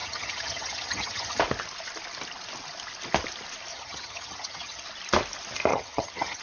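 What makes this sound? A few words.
rocks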